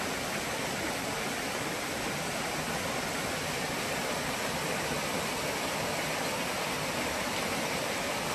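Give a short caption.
Shallow mountain stream running over rocks and small stone ledges: a steady rushing and splashing of water.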